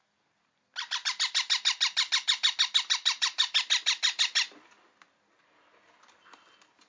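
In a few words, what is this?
parrot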